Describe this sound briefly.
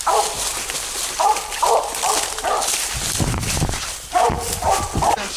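A squirrel-hunting dog barking at a tree in short repeated barks that come in clusters of two or three: a treed bark, signalling that a squirrel is up the tree.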